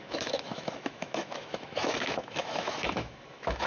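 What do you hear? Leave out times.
Clear plastic clamshell packaging and plastic wrap crackling and clicking as the box is opened and the tray pulled out, in irregular bursts.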